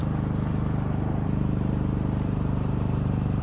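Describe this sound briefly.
Small engine running at a constant speed: a steady low drone that does not change in pitch.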